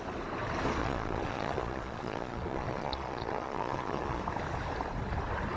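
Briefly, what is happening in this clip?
Water rushing and splashing along the hull of a Wanderer sailing dinghy under way, with wind buffeting the microphone in an uneven low rumble.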